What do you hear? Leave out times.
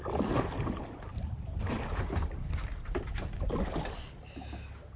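Sea water slapping and sloshing against the hull of a small boat, over a steady low rumble.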